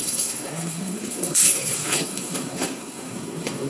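Metal spatula stirring and scraping through watery curry in a metal pan (kadai). One sharp clang of the spatula against the pan about one and a half seconds in is the loudest sound, with a few lighter knocks after it.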